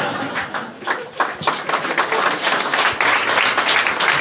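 Audience applauding a roast joke, many hands clapping, the clapping growing thicker about a second in.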